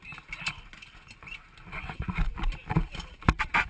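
Irregular knocks and clatters inside the cabin of a small plane that has just ditched in the sea, as passengers scramble to get out. Water splashes against the fuselage and voices are mixed in. The knocking grows busier and louder from about halfway.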